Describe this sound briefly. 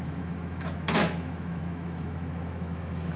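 Migweld 350SEF MIG welder switched on and standing idle, giving a steady low hum. A few sharp knocks come through it.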